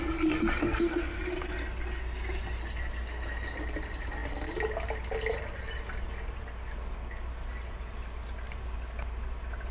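Liquid nutrient solution poured from a plastic jug into a plastic hydroponic reservoir container, a steady splashing pour with a tone that rises in pitch as the container fills.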